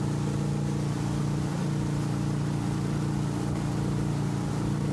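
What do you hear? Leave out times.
Motorboat engine running steadily at speed under the load of towing an inflatable tube, over the rush of churning wake water and wind buffeting the microphone.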